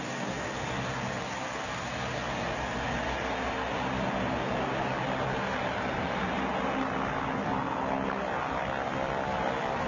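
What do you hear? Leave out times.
Engines of a small twin-engine turboprop plane running steadily as it taxis and swings round on the apron, with propeller drone and a high engine whine.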